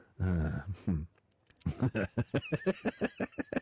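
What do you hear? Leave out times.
Laughter in rapid repeated ha-ha pulses.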